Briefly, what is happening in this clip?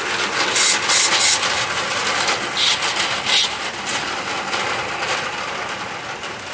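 Scrubbing and rubbing noise from cleaning grime off a lawnmower engine, with scattered sharp clicks.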